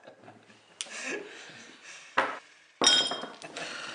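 Glass knocking and clinking on a hard surface: a sharp knock about two and a half seconds in, then a loud clink at about three seconds that rings briefly.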